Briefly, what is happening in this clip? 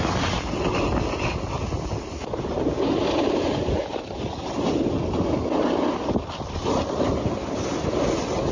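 Snowboards scraping and carving over groomed snow, mixed with wind rushing on the microphone of a rider filming while going downhill. The noise swells and eases as the riders turn.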